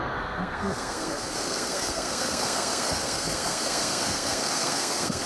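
Steady rushing of Minoo Falls, a waterfall dropping onto rocks, with the murmur of a crowd of visitors. About a second in, the rush turns hissier.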